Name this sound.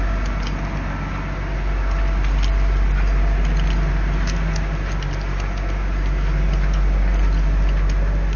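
hum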